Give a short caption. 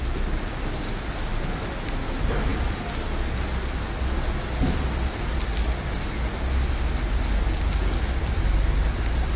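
Heavy rain falling steadily, an even hiss dotted with drop splashes.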